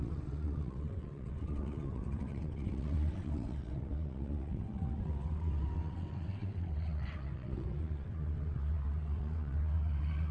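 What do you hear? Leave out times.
Drift cars running on the track: a dense roar of engines and tyres.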